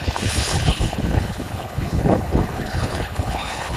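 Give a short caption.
Brushless motor of an Arrma Kraton 6S RC truck whining as it is throttled and let off.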